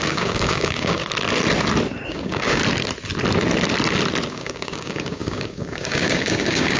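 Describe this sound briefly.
Thin plastic poly mailer bag crinkling and rustling in irregular crackles as hands tear it open and handle it, pulling out the plastic shopping bag inside.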